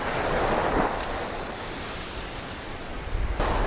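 Surf washing onto a sandy beach: a steady rush that swells about a second in and eases off, with some wind rumble on the microphone.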